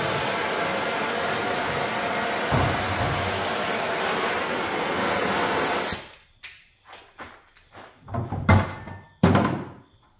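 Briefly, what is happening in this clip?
A gas torch flame hisses steadily while heating a steel part toward a straw colour.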